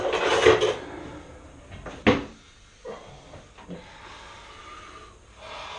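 A man blows out a loud, rough breath through his open mouth, his mouth burning from chilli-hot wings. About two seconds later comes one sharp knock as a glass is set down on the wooden table, followed by faint handling of the plate of wings.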